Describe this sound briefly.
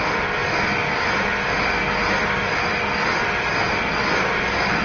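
Steady mechanical hum with several whining tones from machinery running a wave-tank test of a wave energy converter.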